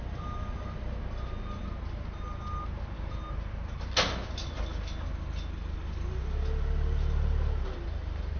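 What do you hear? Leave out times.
Forklift engine running with its reversing alarm beeping in a steady repeating rhythm.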